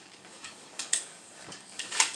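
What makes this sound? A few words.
handling noise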